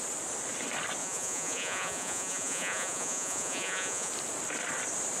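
Outdoor tropical ambience: a steady, high-pitched insect drone, with faint soft sounds repeating about once a second.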